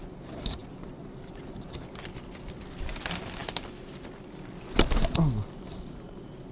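Rustling and crackling of leaves and twigs being pushed through in forest undergrowth, with a cluster of sharp snaps about two and a half seconds in and a louder snap a couple of seconds later, followed by a short falling tone.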